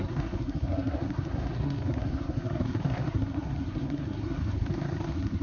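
Off-road dirt bike engine running steadily at low revs, near idle, with no revving.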